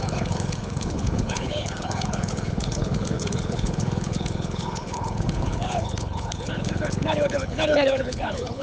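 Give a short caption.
Motorcycle engines running steadily close behind running bullocks, whose hooves clop on the asphalt road, while men shout and call to the animals.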